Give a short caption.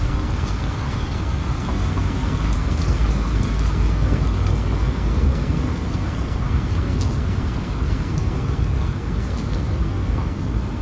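Steady rain falling, with many scattered sharp drop ticks over a low rumble.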